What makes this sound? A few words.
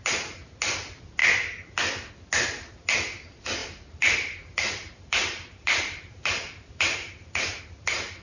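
nasal breathing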